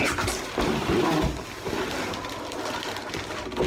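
A cardboard box being handled and a folded umbrella stroller in a plastic bag drawn out of it. A few sharp cardboard knocks and rustles come first, then a steady sliding rustle as the stroller comes out, with one more knock near the end.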